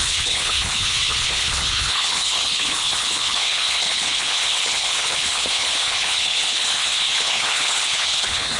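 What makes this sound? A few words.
frying vegetables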